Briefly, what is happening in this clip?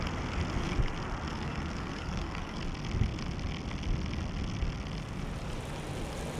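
Wind noise on the microphone and tyre noise from a bicycle rolling along a paved street.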